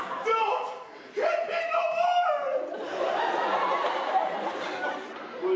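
People's voices talking, with chuckling and laughter.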